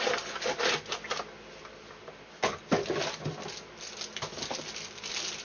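Packaging of a new hard drive being opened: a run of crinkling and crackling, easing off for a moment midway before picking up again.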